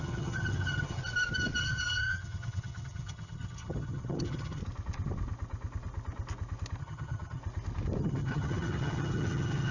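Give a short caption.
Honda Big Red 4x2 quad bike's engine running as the bike approaches.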